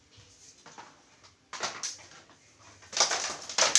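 Rustling and scraping of things being handled, in short noisy bursts: one just under two seconds in, and a louder pair near the end.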